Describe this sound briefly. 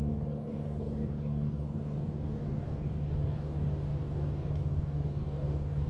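Steady drone of a Mooney M20J's four-cylinder Lycoming IO-360 engine and propeller, heard inside the cabin, with a constant low hum over a rumble.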